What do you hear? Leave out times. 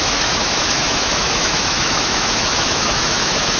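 Turbulent water spilling into a narrow channel and churning, a steady rushing with no change in level.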